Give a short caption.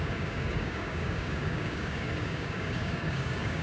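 Interior ride noise of a 2006 New Flyer city bus on a wet road: steady rumble and hiss.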